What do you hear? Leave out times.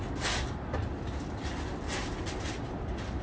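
Handling noise from foil food trays and utensils: a few short rustles and clicks over a low steady rumble.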